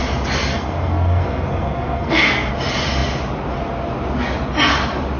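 Heavy breathing from exertion during a hard core exercise: three forceful exhales, about two seconds apart, over a low steady hum.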